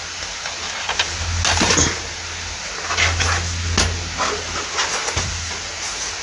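Plastic DVD cases being handled and set down: a few sharp clicks and knocks, the clearest about one and a half seconds in and again about four seconds in, with lighter ticks and rustling between them.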